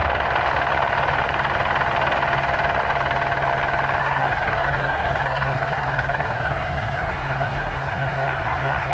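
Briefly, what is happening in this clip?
Aircraft propulsion running with a steady low hum and a high whine.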